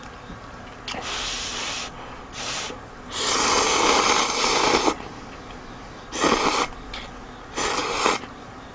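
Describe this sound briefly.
A person slurping instant ramen noodles off chopsticks: about six noisy slurps.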